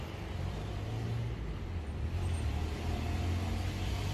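Motor vehicle engine running with a low steady rumble, growing a little louder from about a second in.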